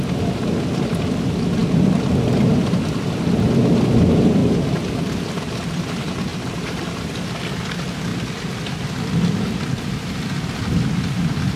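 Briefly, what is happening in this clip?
Thunderstorm.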